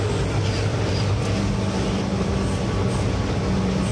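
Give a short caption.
A cargo truck's diesel engine running steadily at speed, heard from inside the cab over road and wind noise.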